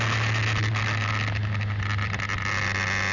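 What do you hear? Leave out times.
Kawasaki Ninja ZX-12R's inline-four engine and wind rush heard from the bike at road speed.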